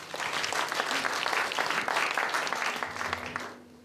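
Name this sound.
audience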